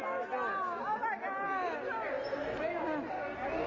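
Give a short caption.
Several people talking at once: overlapping conversational chatter among a small group, with no single voice standing out.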